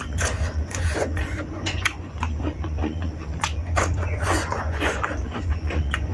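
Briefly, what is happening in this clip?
Close-miked eating: chewing rice and chicken with wet mouth smacks and clicks coming in quick, irregular succession, over a steady low hum.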